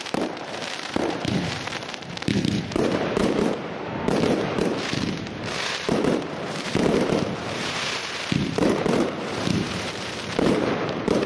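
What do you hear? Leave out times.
Professional firework display: a continuous barrage of fireworks launching and bursting.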